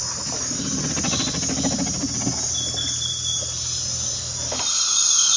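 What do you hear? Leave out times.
Night-time tropical rainforest insect chorus: a steady high-pitched buzz and trilling of crickets and other insects, with scattered soft clicks and knocks.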